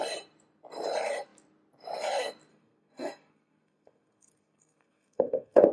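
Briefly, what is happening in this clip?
Knife blade scraping chopped chocolate off a plastic cutting board into a stainless steel mixing bowl, in about five short strokes.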